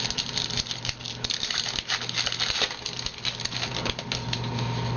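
2011 Topps baseball cards being flipped through by hand and laid down on a table: a quick, irregular run of light flicks and clicks of cardstock, with some crinkling.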